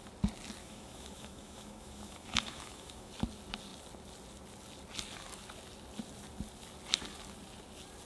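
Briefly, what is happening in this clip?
Silicone spatula folding meringue into egg-yolk batter in a glass bowl: soft, wet folding sounds broken by irregular light taps and clicks of the spatula against the glass.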